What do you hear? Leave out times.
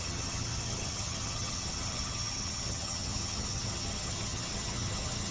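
Portable band sawmill running at a steady speed as its band blade cuts a slab from a knotty ash log.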